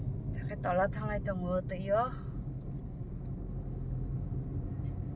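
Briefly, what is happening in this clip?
Steady low rumble of a car driving, heard from inside the cabin.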